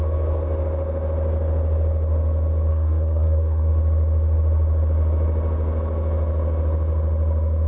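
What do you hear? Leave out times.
Narrowboat engine running steadily: a deep, even hum with a steady higher tone above it.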